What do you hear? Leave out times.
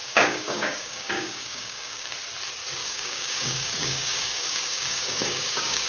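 Chopped vegetables sizzling in hot oil in a non-stick kadhai as they are tipped in and stirred with a wooden spatula.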